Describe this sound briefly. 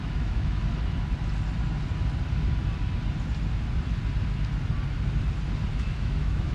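Steady low outdoor rumble.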